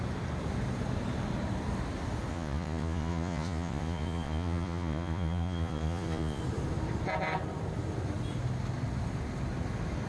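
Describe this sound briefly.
Steady street traffic noise from passing motorbikes and trucks.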